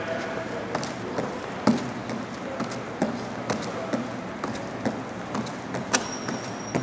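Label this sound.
gymnast's hands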